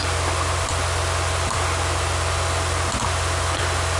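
A few sharp computer mouse clicks, spaced out with two close together near the end, over a steady low hum.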